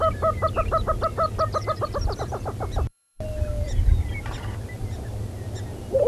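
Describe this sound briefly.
Lesser prairie chickens calling on their lek.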